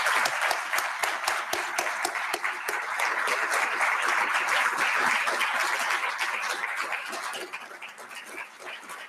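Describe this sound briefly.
Audience applauding in a lecture hall.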